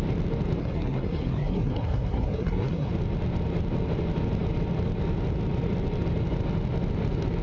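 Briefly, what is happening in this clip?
Jet airliner cabin noise during the climb-out after takeoff, heard from a window seat: a steady low rumble from the turbofan engines and the airflow, with a fainter hiss above it.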